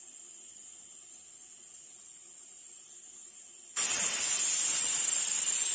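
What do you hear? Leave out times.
Aluminium pressure cooker with a weighted valve hissing steadily.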